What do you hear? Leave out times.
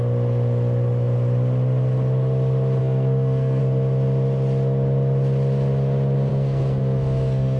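Outboard motor driving an inflatable boat at steady speed.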